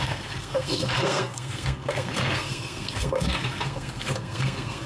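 Hands tossing and squeezing shredded wild garlic shoots with salt in a stainless steel sink, working them for fermenting: soft rustling of the greens with irregular knocks and taps.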